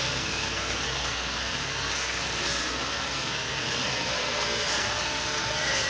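Steady rushing noise with a low rumble underneath and no distinct events.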